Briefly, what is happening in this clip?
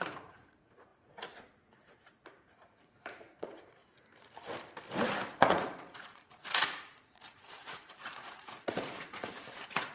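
Unpacking and handling ceiling-fan parts: clear plastic wrapping crinkling and tearing, the cardboard box being moved, and now and then small knocks and clinks of metal parts. The noises come in separate bursts.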